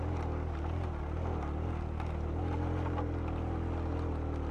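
Suzuki GS150SE motorcycle's 150 cc single-cylinder four-stroke engine running steadily under load as the bike climbs a rough, rocky dirt track.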